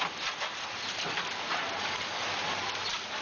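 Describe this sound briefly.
Automatic ampoule blister-packing line running: a loud, continuous mechanical clatter made of many rapid clicks and knocks, over a low hum that comes and goes.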